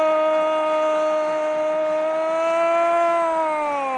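Football commentator's long sustained goal cry, one held 'gooool' at a steady pitch that sags and falls away just at the end.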